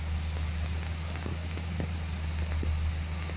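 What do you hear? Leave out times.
Heavy machinery engine running steadily as a truck-mounted hydraulic grapple crane swings a scrapped car body.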